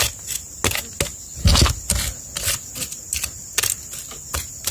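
A machete blade scraping and chopping through clumpy soil, making irregular scrapes and clicks with a duller knock about two seconds in, as soil is dragged back over buried fertilizer.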